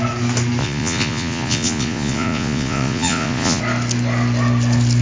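Small fluffy dog making short, soft whiny sounds while playing with a toy ball, with light clicks and taps scattered through, over a steady low hum.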